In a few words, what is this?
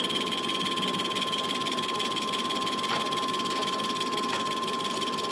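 lathe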